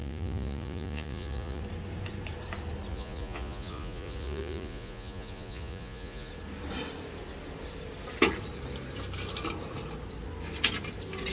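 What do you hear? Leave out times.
A few sharp clicks and knocks.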